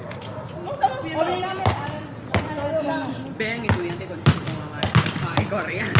Soundscapes > Urban
Jovenes juegan al basket en cancha Bolivia
Young people chat and play football and basketball in a court at night in Santa Cruz de la Sierra, Bolivia.
de, Cruz, Basketball, South, Court, la, Santa, Sierra, Youngsters, football, field, Bolivia, America, recording